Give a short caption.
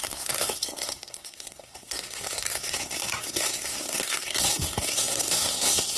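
Plastic shrink wrap being torn and peeled off a Blu-ray case.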